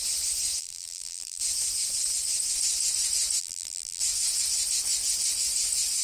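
A chorus of insects chirring steadily, a high, fast, evenly pulsing buzz. A faint low rumble runs underneath.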